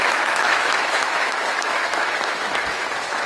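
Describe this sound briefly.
Audience applauding.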